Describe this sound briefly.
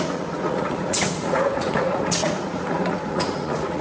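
Milk powder can filling and sealing machinery running.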